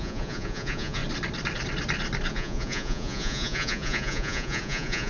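Wooden stir stick scraping around the inside of a small cup of epoxy resin in quick, repeated strokes, stirring in drops of brown alcohol ink to tint it. The scraping stops just before the end.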